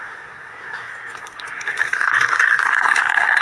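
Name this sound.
tea pouring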